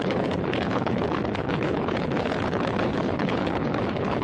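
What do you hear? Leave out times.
Loud, steady wind rush on the microphone of an action camera mounted on a racing bicycle travelling at about 45 km/h.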